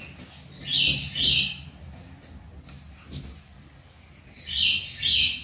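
A bird chirping: two pairs of short high chirps, one pair about a second in and another about four seconds later, over faint clicks of plastic sticker sheets being handled.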